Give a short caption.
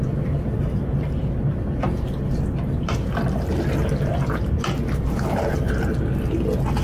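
Small drips and splashes of water with scattered light clicks, over a faint steady low hum.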